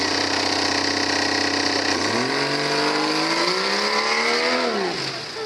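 Tough truck's engine running hard at steady revs, dropping back about two seconds in, then climbing in pitch for a couple of seconds before falling off near the end.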